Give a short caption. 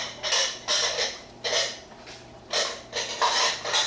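Crumpled aluminium foil crinkling and rustling in about a dozen irregular short bursts as a burger is handled and eaten over it.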